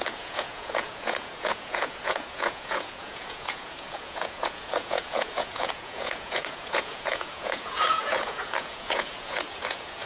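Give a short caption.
Beaver gnawing a tree trunk, its front teeth chiselling into the wood in a quick, uneven run of sharp clicks.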